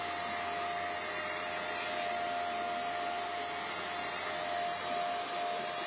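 CO2 laser marking machine running while it marks a paper sheet: a steady whirring air noise with one constant hum tone through it, unchanging throughout.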